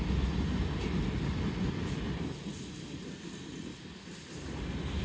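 Freight train cars rolling past: a steady rumble and rattle of steel wheels on the rails, easing off for a couple of seconds past the middle before coming back up.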